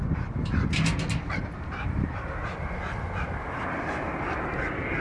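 Rottweiler giving a few short barks, mostly in the first couple of seconds, over a steady low rumble.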